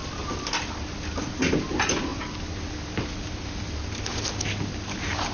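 Light, irregular taps and clicks of an Australian magpie's claws on bare wooden floorboards as it walks, in a few single steps and then a quick run of taps near the end.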